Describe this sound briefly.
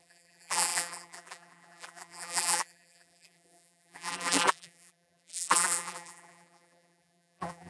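Handfuls of small hard toys and beads clattering onto a hard floor, played backwards, so each scatter swells up and cuts off sharply.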